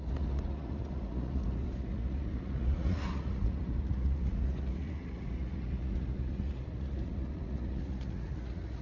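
Steady low rumble of a car's engine and road noise heard from inside the cabin while driving, with a brief hiss about two and a half seconds in.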